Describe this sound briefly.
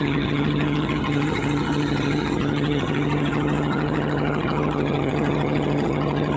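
Aprilia RSV4 1000's V4 engine idling steadily through an aftermarket Race Tech exhaust.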